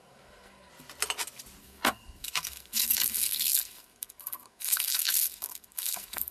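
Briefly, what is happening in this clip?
Metal clanks, knocks and scrapes of electric motor parts (cast end bells, rotor and stator) being handled and fitted together on a wooden bench, ending in a quick run of rapid light metallic clicks.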